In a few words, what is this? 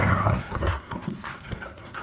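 dog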